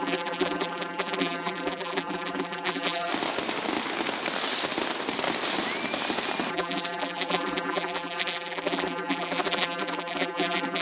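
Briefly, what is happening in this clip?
Fireworks going off in a continuous dense crackle from spark fountains.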